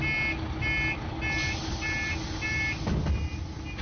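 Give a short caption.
Rába Premier 091 city bus heard from inside: a quick series of door-warning beeps and a hiss of air.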